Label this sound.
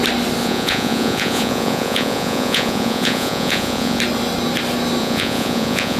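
knife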